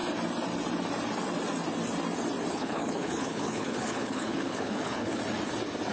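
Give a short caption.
Mi-17-type military transport helicopter flying low and coming in to land, its rotor and turbines making a loud, steady noise.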